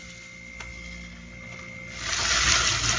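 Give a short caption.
Kitchen cooking sounds.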